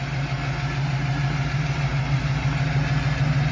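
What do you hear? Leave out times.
A 1977 GMC Jimmy's factory 400 cubic-inch V8 idling steadily through its exhaust, with no revving.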